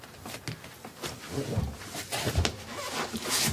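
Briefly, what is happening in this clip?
Clothing rustling and soft movement noises as a man kneels down on a tatami floor.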